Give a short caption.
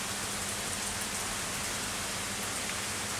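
Heavy summer rain falling steadily in a dense, even hiss, with now and then the sharp tap of a single drop landing close by.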